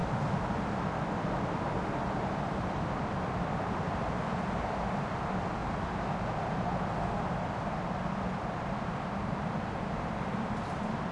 Freeway distant Ambience 405 West LA loop edlarez vsnr
Distant Ambience of 405 highway freeway West Los Angeles edlarez vsnr
405, 405-freeway, Ambience, cars, distant, freeway, highway, LA, Los-Angeles, traffic, west-LA